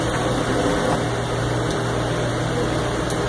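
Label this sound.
screwdriver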